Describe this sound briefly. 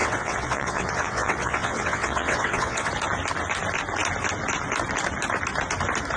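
Crowd applauding.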